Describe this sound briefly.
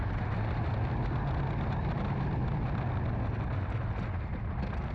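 Timberhawk wooden roller coaster train running along its wooden track: a loud, continuous low rumble with fine rattling clatter of the wheels on the track, swelling a few times as the train goes on.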